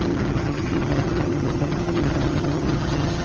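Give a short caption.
YCF Start 88 pit bike's small four-stroke single-cylinder engine running at a fairly steady pitch while being ridden, with scattered knocks and rattles.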